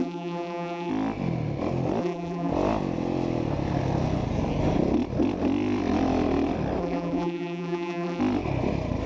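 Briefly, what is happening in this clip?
Dirt bike engine under hard riding on a motocross track, the revs rising and falling again and again as the rider works the throttle and gears.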